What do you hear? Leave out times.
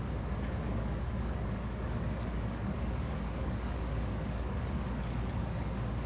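Steady, loud machine hum with a low drone that holds level throughout, with a few faint clicks of a screwdriver on terminal screws.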